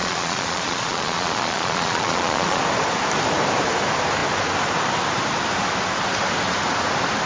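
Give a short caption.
Shallow creek running over stones, a steady rushing of water.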